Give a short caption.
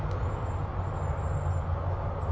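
Steady low outdoor rumble with a deep hum, like vehicle traffic or a running engine.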